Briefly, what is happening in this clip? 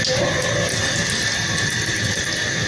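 Frozen potato croquettes deep-frying in a deep pan of hot oil.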